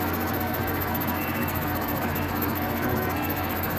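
Connecting rod machine running with a steady electric hum: a low drone with a few higher tones held over it, unchanging throughout.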